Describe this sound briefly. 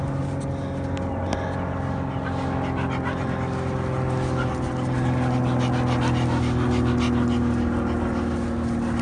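A dog panting, over a steady droning hum whose pitch drifts slowly and grows a little louder.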